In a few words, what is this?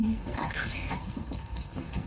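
makeup sponge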